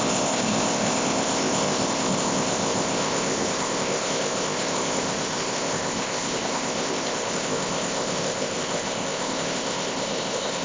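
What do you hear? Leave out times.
Small waterfall on a stream, white water spilling over low rock ledges into a pool: a steady rushing of water.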